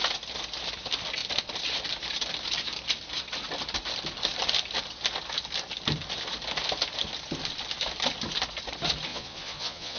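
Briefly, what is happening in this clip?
Young Labrador retriever puppies squeaking and whimpering as they wrestle.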